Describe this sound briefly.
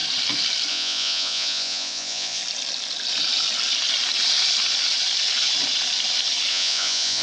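Floured sucker fillets deep-frying in oil at about 350°F: a steady sizzle with small crackles.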